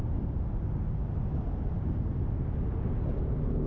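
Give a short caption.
A car driving along a road: steady low rumble of road and wind noise.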